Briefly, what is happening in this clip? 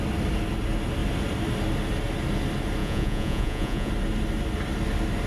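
Tugboat's diesel engines running steadily under way: a loud, even rumble with a faint steady hum, mixed with wind and water noise.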